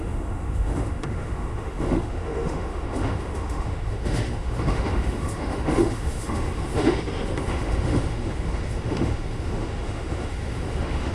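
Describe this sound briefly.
Electric train running at speed, heard from inside the driver's cab: a steady low rumble broken by irregular knocks as the wheels pass over rail joints.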